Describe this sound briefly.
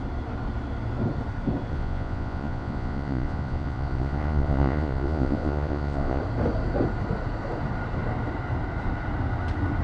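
Running noise of the Sunrise Express, a 285-series electric sleeper train, heard inside a sleeper car: a steady low rumble with light rattling of the carriage.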